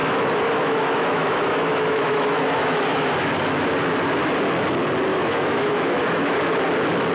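Several late model race car engines running as the cars circle the track: a steady din in which engine notes rise and fall as cars pass.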